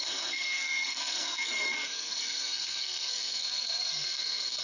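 Handheld power tool working on sheet-metal ductwork, running in short bursts with a high whine during the first two seconds, then steadier, quieter work-site noise.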